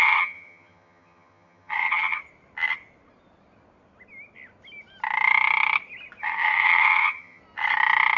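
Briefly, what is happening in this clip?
Frog croaking.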